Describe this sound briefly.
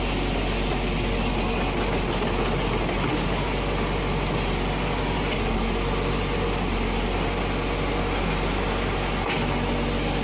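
Backhoe loader's diesel engine running steadily while the backhoe digs.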